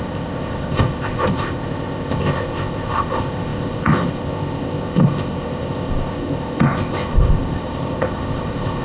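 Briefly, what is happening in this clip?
Kitchen knife chopping vegetables on a wooden cutting board.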